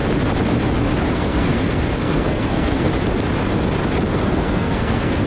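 2020 Indian Scout Bobber motorcycle at highway speed: heavy wind rushing over the camera microphone, mixed with engine and road noise.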